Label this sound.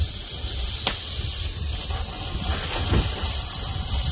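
hiss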